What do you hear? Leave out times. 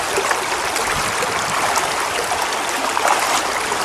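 Shallow creek water running over rocks, with a few splashing steps as someone wades through it.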